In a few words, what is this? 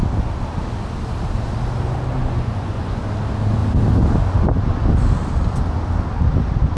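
traffic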